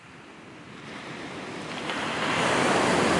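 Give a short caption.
Surf breaking on a shore.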